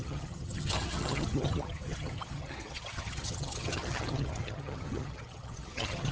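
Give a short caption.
Wind buffeting the microphone as a low rumble, with irregular rustling footsteps through grass and brush.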